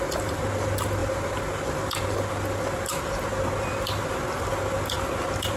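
A clock ticking about once a second, sharp and regular, over a faint steady hum.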